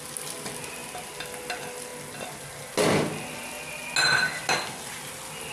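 Spatula stirring fried chicken pieces through sauce in a frying pan, over a faint steady sizzle. About three seconds in the spatula knocks loudly against the pan, and about a second later it strikes twice more with a short ringing clink.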